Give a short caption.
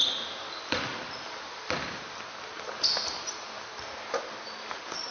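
Basketball bouncing on a hardwood gym floor during play.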